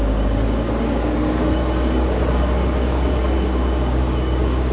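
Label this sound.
backhoe loader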